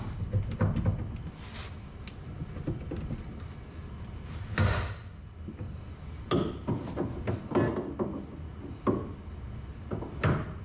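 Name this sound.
car axle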